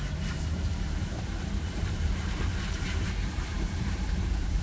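A car driving on a wet road, heard from inside the cabin: a steady low rumble of tyres and engine.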